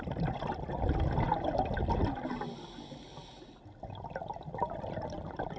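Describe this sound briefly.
Scuba breathing through a regulator underwater.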